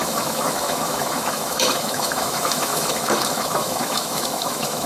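A pot of curry simmering with a steady bubbling while a metal ladle stirs it; the ladle knocks lightly against the pot twice, about two and three seconds in.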